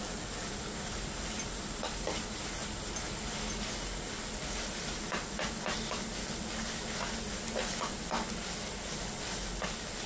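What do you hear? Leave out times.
Metal spatula scraping and knocking against a non-stick kadai as noodles are stirred and tossed, in irregular clusters of strokes with pauses between, over a faint steady sizzle from the pan. A thin steady high tone sits underneath.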